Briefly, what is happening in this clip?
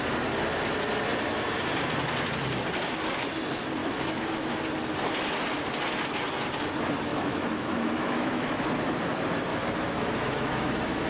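Cabin running sound of a 1997 Isuzu KC-LV380N city bus: the Isuzu diesel engine running loud, its pitch rising and falling several times as the bus speeds up and slows, over steady road noise.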